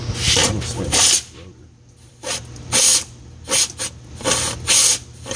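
Compressed air hissing in a series of short blasts, about nine, through a transmission cooler line, purging the old transmission fluid out of the cooler.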